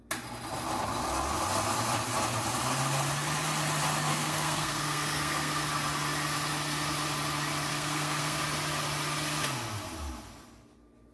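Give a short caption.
Countertop blender grinding soaked red chillies, coriander seeds, onion, tomato and coconut with a little water into a wet masala paste.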